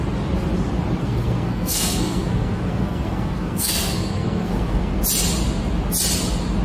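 A taekwondo practitioner's sharp, hissing exhalations, one with each technique of the pattern, four times in a few seconds over steady low room noise.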